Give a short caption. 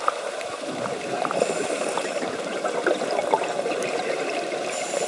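Scuba diver breathing through a regulator, heard underwater.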